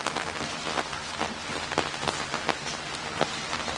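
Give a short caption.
Light rain falling on wet paving: a steady hiss with scattered, irregular drip clicks.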